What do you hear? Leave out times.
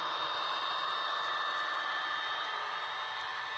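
Soundtraxx Econami decoder playing a Class 66 diesel engine sound through the on-board speaker of a Bachmann OO-gauge model locomotive, over the whir of the model running along the track.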